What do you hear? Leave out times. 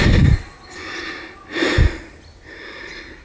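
A person breathing heavily: a series of separate noisy breaths.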